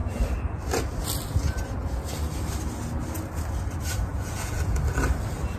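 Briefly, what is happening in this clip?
Steel shovel scraping and cutting into dry soil and matted grass.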